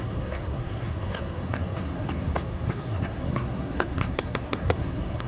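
Baby woolly monkey kissing a person's cheek and ear: a series of small smacking clicks, sparse at first, then quicker and louder from about three and a half seconds in.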